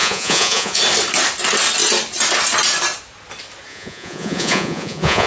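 Metal kitchen utensils clinking and clattering as a ladle is fetched, dense for the first three seconds or so, then quieter, with a dull thump near the end.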